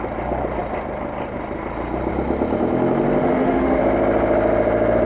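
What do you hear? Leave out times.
UAZ-469 jeep's engine revving hard under load as it climbs a steep ravine bank on a winch cable.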